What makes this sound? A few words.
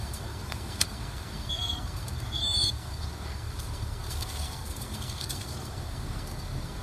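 pigeon chick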